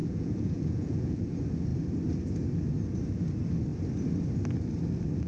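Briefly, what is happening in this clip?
Jet airliner during its takeoff run and climb-out, heard inside the cabin: the engines at takeoff power and the runway rumble make a steady, loud, deep rumble with little high sound.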